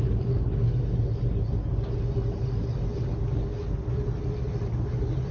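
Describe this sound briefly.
Twin MerCruiser 6.2-litre V8 inboard engines idling, a steady low rumble.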